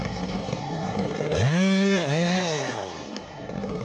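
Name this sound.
chainsaw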